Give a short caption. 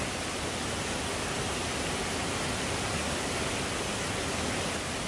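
Steady rush of a nearby forest stream or small waterfall.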